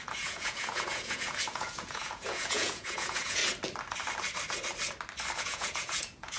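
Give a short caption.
Brush scrubbing a bare small-block 350 V8 engine block soaked in degreaser.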